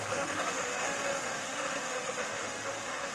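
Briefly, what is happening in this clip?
Standard Modern 11 x 20 engine lathe running under power.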